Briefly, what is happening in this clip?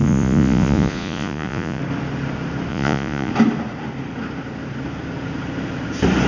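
Automated side-loader garbage trucks working: diesel engines running while the hydraulic side arm lifts and empties a cart.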